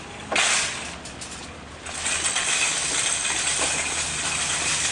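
A steady, loud hiss like rushing air, starting about one and a half seconds in and stopping near the end, after a short burst of the same just under half a second in.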